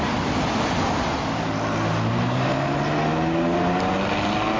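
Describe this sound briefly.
McLaren sports car's V8 accelerating away from a crossing.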